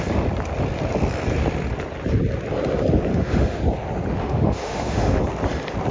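Wind blowing across the microphone: a continuous low rumble that rises and falls unevenly.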